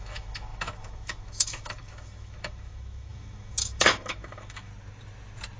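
Small metal clicks and clinks of a screwdriver and screws being worked out of a PC's steel chassis, with a louder double clatter of metal a little past halfway. A steady low hum runs underneath.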